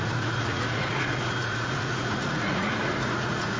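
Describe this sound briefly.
An American Tool Works metal planer, built around 1910–1920, running: a steady low hum from its drive under the clatter of gears.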